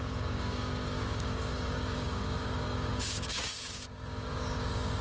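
1998 Chevy C1500 pickup idling while its onboard Viair 450 12 V air compressor runs, filling the portable air tank: a steady mechanical hum. About three seconds in there is a short, loud hiss lasting under a second.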